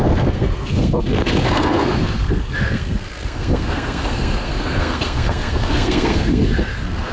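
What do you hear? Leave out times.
Wind buffeting the camera microphone of a downhill mountain bike at speed. Many sharp clatters and knocks come from the bike rattling over rough ground.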